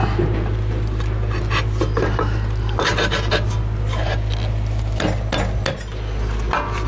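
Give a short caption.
Rear brake caliper being worked by hand over the rotor and onto its mount: scattered light metal clicks and knocks as it is shifted and seated, over a steady low hum.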